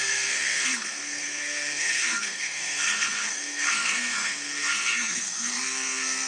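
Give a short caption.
Milwaukee M18 cordless 4½-inch angle grinder (2680-20) cutting through half-inch rebar with an abrasive wheel: a steady high whine with a grinding hiss.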